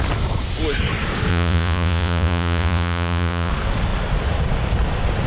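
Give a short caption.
Airflow buffeting a camera microphone in flight under a tandem paraglider.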